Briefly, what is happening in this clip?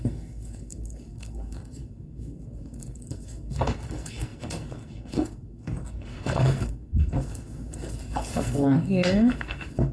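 Paper pages of a disc-bound notebook being handled and turned, with scattered rustles and light clicks and knocks on a tabletop.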